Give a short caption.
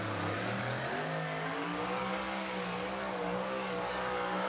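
Engine of a 6,200 lb two-wheel-drive Chevrolet pulling truck at full throttle, dragging the weight-transfer sled down the track.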